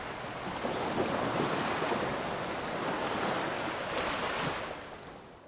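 Surf washing onto a sandy beach, a steady rushing noise that fades out over the last second and a half.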